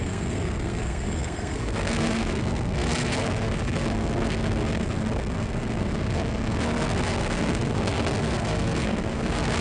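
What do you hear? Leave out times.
ZMR 250 racing quadcopter's Emax 2204 brushless motors and propellers whining steadily, recorded close up by the onboard camera, with wind rushing over its microphone. The pitch shifts a little with throttle, and several brief surges of rushing noise come and go.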